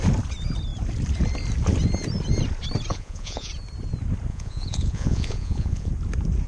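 Choppy water lapping against a kayak hull with wind rumbling on the microphone, while seabirds overhead give many short, high calls. A few sharp knocks from handling gear on the kayak.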